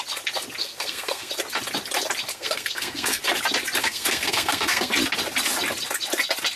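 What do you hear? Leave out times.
Animal sounds.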